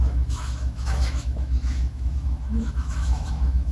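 Pen writing on notebook paper: faint, short scratching strokes over a steady low rumble.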